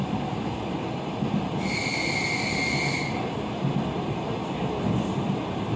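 Suburban electric train running, heard from inside the carriage: a steady rumble of wheels on rails. About one and a half seconds in, a shrill high steady tone sounds for about a second and a half, then stops abruptly.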